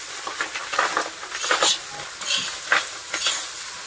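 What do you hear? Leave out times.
Cooked rice frying in ghee in a kadai, sizzling, with a spatula scraping and turning it in repeated strokes.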